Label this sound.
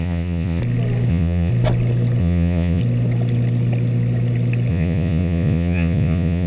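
aquarium pump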